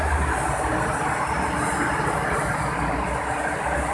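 Passenger train coaches rolling past a station platform as the train pulls out: a steady, low rumble.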